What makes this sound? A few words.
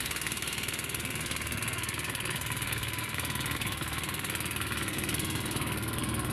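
boat engine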